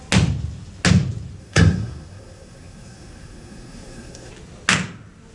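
Four sharp percussive hits, each followed by a short echo: three in quick succession about half a second in, then a single one near the end.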